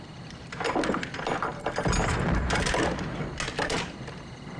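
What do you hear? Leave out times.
Metal chain and padlock rattling and clinking against a wooden door as they are handled.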